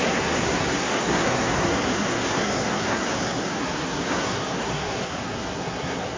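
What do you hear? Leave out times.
Caribbean Sea surf breaking against rocks and a concrete seawall, a continuous wash of water.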